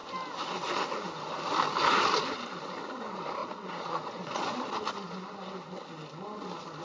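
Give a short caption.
Edges sliding and scraping over packed snow in several surges.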